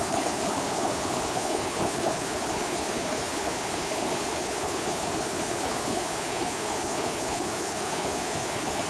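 Düden waterfall and the fast-flowing Düden River cascades rushing: a dense, steady noise of falling and running water, even throughout.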